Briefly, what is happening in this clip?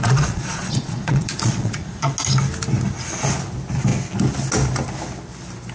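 Type 11 light machine gun's buttstock being slid onto the receiver, with scattered metal clicks and clunks.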